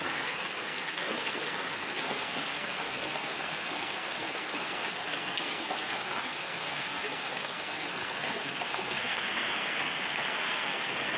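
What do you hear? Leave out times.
Food frying in hot oil: a steady sizzle.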